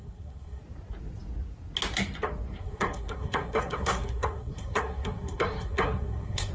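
Irregular sharp clicks, a dozen or so, starting about two seconds in and stopping near the end, over a low hum, as a 400 W Philips HPI-T Plus metal halide lamp on a choke ballast tries to strike its arc without an external igniter.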